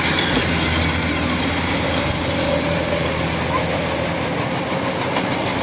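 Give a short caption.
Kubota DC105X combine harvester running steadily under load as it cuts and threshes rice: an even, unbroken diesel engine drone with the machinery noise of the cutting and threshing.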